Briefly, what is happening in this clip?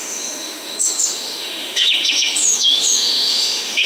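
Several songbirds chirping and singing in short phrases, with quick runs of repeated notes.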